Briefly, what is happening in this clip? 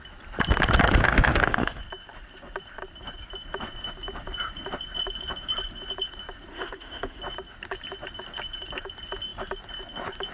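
Metal dog-collar tags and harness hardware jingling and clinking over and over as a dog moves, with a faint steady high tone underneath.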